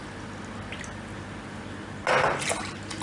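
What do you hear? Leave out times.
Water poured from a glass jug into a drinking glass in short splashing bursts.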